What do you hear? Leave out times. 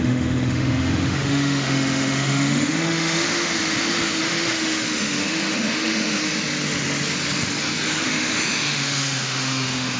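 Open super stock pulling tractor's engine at full throttle hauling the weight sled down the track.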